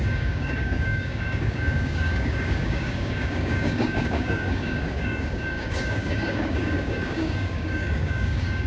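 Double-stack container freight train rolling past: a steady, loud rumble of steel wheels on rail, with a faint steady high ringing tone over it.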